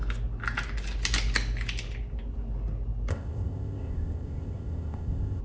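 Plastic pot of double cream being opened by hand: a quick cluster of crackles and clicks as the seal comes off, then a few faint single clicks as the pot is handled for pouring.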